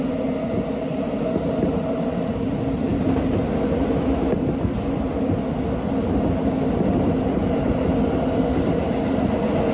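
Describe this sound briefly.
Tokyo Metro 17000 series subway train running at speed through a tunnel, heard from inside the car.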